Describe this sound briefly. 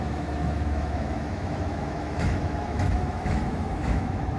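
Antonov An-124-100 landing gear being cycled on jacks.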